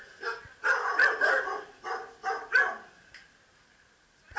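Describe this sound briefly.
Shelter dogs barking in their kennel runs, several voices overlapping in quick volleys.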